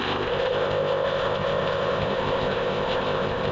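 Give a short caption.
Electric motor and propeller of an FPV radio-controlled plane heard through the onboard microphone: a steady whine under loud wind rush.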